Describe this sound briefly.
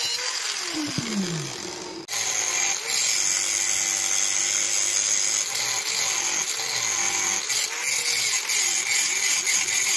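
Angle grinder with a cut-off disc cutting through a bar of old spring steel, its pitch wavering as the disc is pushed into the cut.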